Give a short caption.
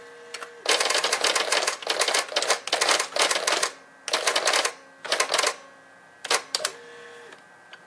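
Brother BP-30 pen plotter typewriter printing.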